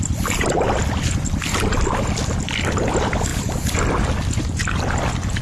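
Footsteps wading through a flooded, muddy rice paddy: water sloshing, with a few light clicks over a steady low rumble.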